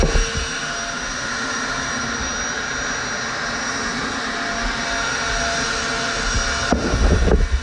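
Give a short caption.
Triton router running steadily while it is guided along a profiling jig, cutting a foam surfboard blank. Scattered knocks break through the steady whine.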